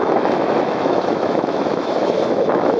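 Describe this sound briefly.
Wind blowing over the microphone and water rushing along the hulls of a sailing catamaran under way.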